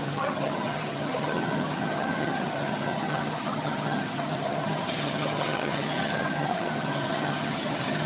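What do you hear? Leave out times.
Water-wheel-driven workshop machinery running: the wheel turning with water splashing, and the overhead line shaft, pulleys and belts giving a steady mechanical running noise with a couple of steady high whining tones.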